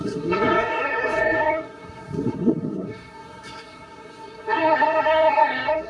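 Indian Railways locomotive horn sounding two blasts about four seconds apart, each a little over a second long with several tones at once. There is a short rumble between the blasts.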